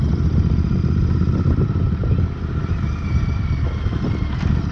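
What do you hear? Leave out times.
Royal Enfield Interceptor 650's parallel-twin engine running at low speed as the bike rides down a rough dirt trail, its level rising and falling with the throttle.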